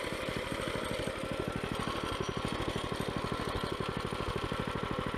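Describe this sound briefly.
Minibike's small single-cylinder engine idling, its firing beats even and rapid.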